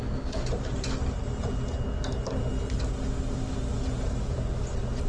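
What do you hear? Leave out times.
Scattered light clicks, taps and knocks of hand tools and metal parts being handled while wiring a circuit breaker into an electrical panel, over a steady low hum.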